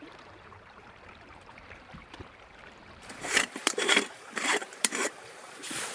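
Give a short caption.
A faint steady background hiss.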